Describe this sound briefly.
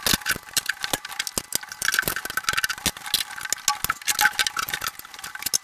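Rapid, irregular clicking and clattering of small objects being handled.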